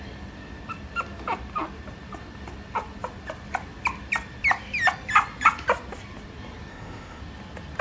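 Chihuahua–Papillon mix puppy whimpering: a run of short, high whines that each fall in pitch, starting about half a second in and loudest around the middle, then two more near the end.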